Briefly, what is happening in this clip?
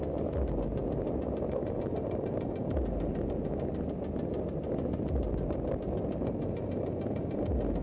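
Yamaha FZS V3 motorcycle's 149 cc single-cylinder engine running at a steady highway cruise, mixed with a loud, steady rush of wind on the microphone and irregular low wind buffeting.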